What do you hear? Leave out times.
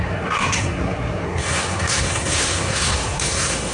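A spoon stirring and scraping fried rice around a stainless steel wok: a couple of knocks.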